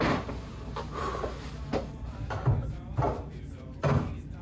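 A handful of knocks and clunks from objects being handled and set down, the loudest about four seconds in.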